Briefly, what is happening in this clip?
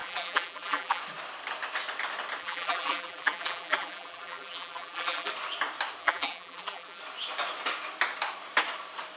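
Table tennis balls clicking in quick, irregular succession during a backhand robot drill: an iPong Master V300 table tennis robot fires balls that bounce on the table, are struck by the bat, and land on the far side. A faint steady hum sits underneath.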